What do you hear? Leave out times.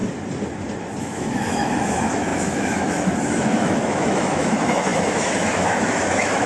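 Class 450 Desiro electric multiple unit pulling out of the platform.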